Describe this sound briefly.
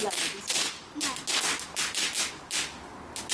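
Ground fountain firework spraying sparks with rapid, irregular crackling: clusters of sharp crackles and pops.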